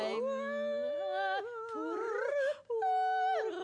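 Wordless improvised singing and humming: long held and sliding notes, at times two voices overlapping, a low steady note under a higher gliding one, with a fast wavering trill near the end.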